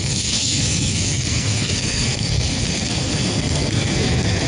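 Pouting fillets sizzling steadily on a very hot ridged char-grill pan.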